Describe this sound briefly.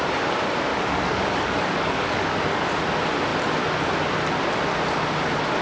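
Steady rushing of flowing river water, an even noise that holds level throughout.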